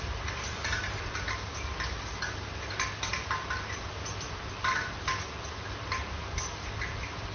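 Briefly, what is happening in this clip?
Hot oil popping and spitting in a lidded frying pan on the stove, in sharp pops at irregular moments over a steady low hum.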